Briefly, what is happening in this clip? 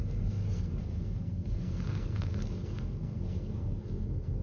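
Steady low rumble of a car's engine and tyres heard from inside the cabin, driving slowly on an unpaved road, with a few brief noisier moments along the way.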